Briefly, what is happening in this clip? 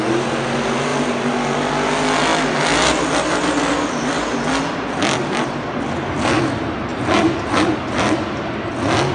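Motor-vehicle engines revving, their pitch rising and falling again and again, with frequent sharp cracks and knocks.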